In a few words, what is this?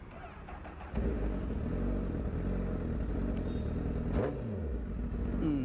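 motorcycle engine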